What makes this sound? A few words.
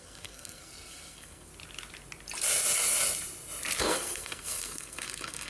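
plastic pouch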